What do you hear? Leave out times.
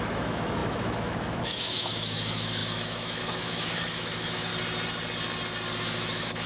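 Antique belt-driven circular sawmill running steadily.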